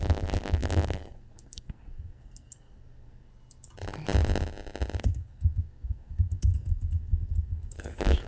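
Computer keyboard typing in two short bursts, one right at the start and another about three and a half seconds in, with a few fainter clicks between and after.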